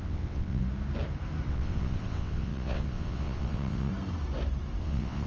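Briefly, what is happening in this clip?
Saab 90 Turbo's turbocharged engine heard from inside the cabin under hard racing, revving up and falling back again and again as the driver works through the gears.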